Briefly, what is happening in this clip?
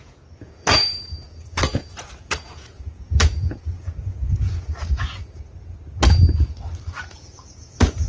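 Machete chopping into the husk of a green coconut: about eight sharp hacks at irregular spacing.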